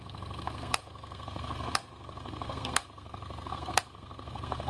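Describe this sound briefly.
Gas-fired Jensen 35 model steam engine running steadily and driving toy workshop machines through line shafting and belts.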